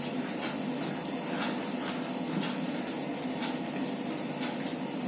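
Chewing and mouth sounds of eating by hand: soft, irregular clicks and smacks over a steady background hum.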